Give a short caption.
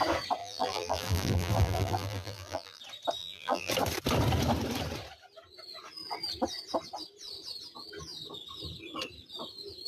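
Newly hatched chicks peeping rapidly and continuously, with a broody Aseel hen clucking low beneath them.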